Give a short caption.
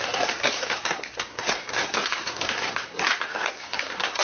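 Stiff clear plastic toy packaging crackling and crinkling as a doll is pulled out of its box, a continuous run of sharp irregular clicks and crackles.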